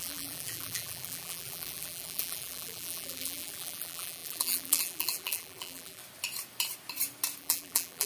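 Chicken sizzling in a wok as sauce is spooned in, with a quick series of sharp clicks of a utensil against the bowl and pan in the second half. A low steady hum underneath cuts off suddenly near the end.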